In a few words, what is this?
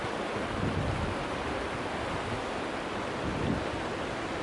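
rushing water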